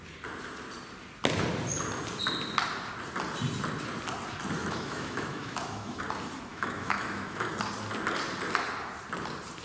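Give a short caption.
Table tennis rally.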